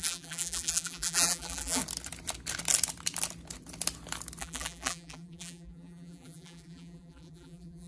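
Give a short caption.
The wrapper of an NBA Hoops trading card pack crinkling and tearing as gloved hands rip it open.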